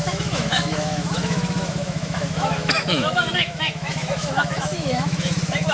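A small engine idling close by, a steady low hum with a fast, even pulse, with people talking over it.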